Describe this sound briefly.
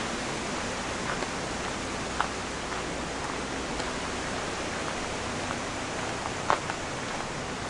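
Steady rush of flowing water, with a few faint short clicks over it.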